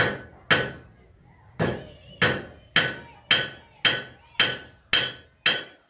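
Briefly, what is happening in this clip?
Blacksmith's hammer striking hot iron on an anvil, each blow ringing: a few scattered blows.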